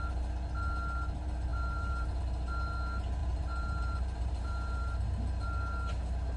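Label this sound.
reversing alarm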